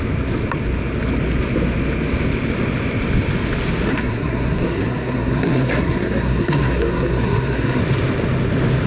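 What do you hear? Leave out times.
A passing motorboat's engines running at speed, a low steady drone with its hull hissing through the water, mixed with wind buffeting the microphone.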